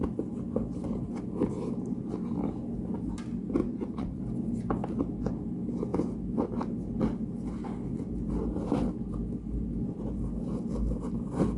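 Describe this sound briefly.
Hands handling a leather shoe and pulling a shoelace around it: a run of small, irregular rubs, scrapes and clicks.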